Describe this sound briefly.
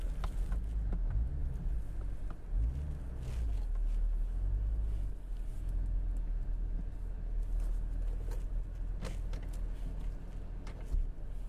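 Porsche's engine running with a steady low drone as the car moves at low speed.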